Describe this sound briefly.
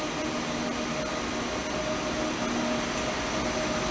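ICE-T electric multiple unit pulling slowly out of the station.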